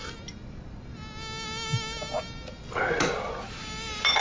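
A flying insect buzzing with a wavering pitch for about a second, followed by two sharp smacks, the second about a second after the first.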